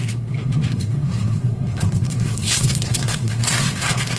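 Plastic foil wrapper of a basketball trading-card pack being torn open and crinkled by hand, with a few louder crackles in the second half.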